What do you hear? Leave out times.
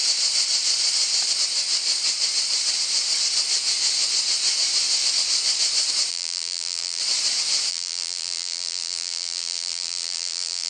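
Cicadas chirring: a steady, high-pitched drone with a fast, even flutter and no break.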